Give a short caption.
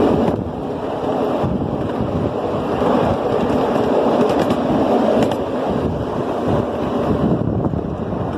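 Ride-on miniature railway cars rolling along the track: a steady rumble of wheels on rail with faint clicks, and wind on the microphone.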